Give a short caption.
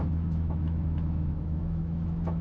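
Big-turbo SR20DET turbocharged four-cylinder in a Nissan S13, heard from inside the cabin, pulling and easing off through a run of bends. The engine note rises and falls several times, holds steady for a long stretch.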